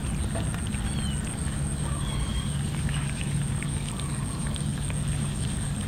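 Several cats eating cooked rice from a metal tray: faint, scattered small clicks of chewing and licking, over a steady low hum, with a few short high chirps.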